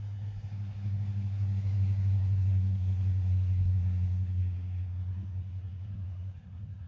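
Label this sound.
vehicle engine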